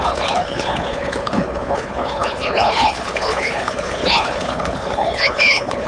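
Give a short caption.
Outdoor crowd ambience: distant children's voices calling and shouting now and then, over a steady faint hum.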